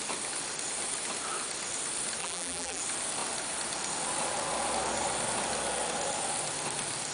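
Small N20 metal gear motor running unloaded on 3 volts, a faint steady whir as its output shaft turns slowly at about 54 RPM.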